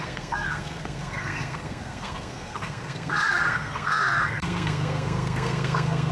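A crow cawing twice in quick succession, about halfway through, loud and harsh. Faint small-bird chirps come before it, over a low steady hum.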